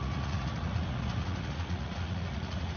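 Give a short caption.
Mercedes-Benz Citaro O530 bus running along the road, heard from inside the passenger cabin: a steady low engine and road drone. A thin whine comes and goes over it.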